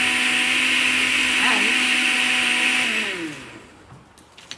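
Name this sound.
blender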